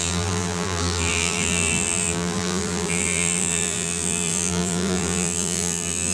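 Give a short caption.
Motorcycle engine running while riding along a road, its pitch rising and falling with the throttle.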